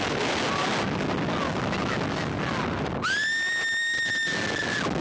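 Wind rushing over the microphone of a camera mounted on a fast-moving thrill ride, with a rider's long, high-pitched scream starting about three seconds in and held for nearly two seconds.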